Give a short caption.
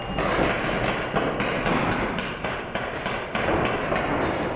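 Paintball markers firing in rapid, irregular volleys, with shots and ball impacts overlapping into a dense clatter.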